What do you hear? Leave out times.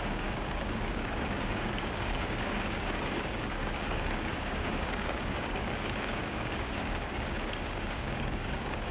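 Car driving on wet roads in the rain: a steady hiss of rain and tyres on wet asphalt over a low road rumble.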